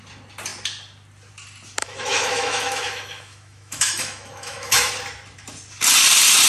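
Power impact wrench on the roadster's wheel nuts, running in short bursts between metal clanks; the longest and loudest burst, about a second, comes near the end. A steady low hum sits underneath.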